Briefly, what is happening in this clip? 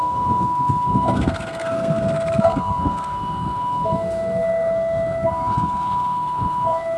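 Diesel-electric locomotive's engine rumbling low and building.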